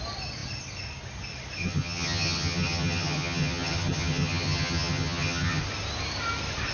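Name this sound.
water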